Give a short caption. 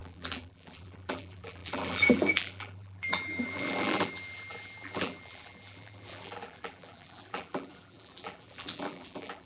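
Dry broom straw rustling, crackling and scraping in irregular bursts as it is gathered into bundles and stitched into a hand broom.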